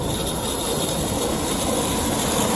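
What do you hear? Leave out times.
Live-steam garden-scale model locomotive pulling carriages past.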